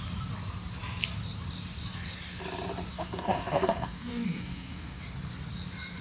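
Crickets chirping faintly in a steady, pulsing high trill, with soft handling noise from a small stainless steel sauce cup about halfway through.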